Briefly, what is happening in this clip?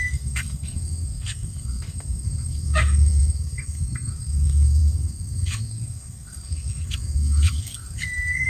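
Outdoor nest-side ambience.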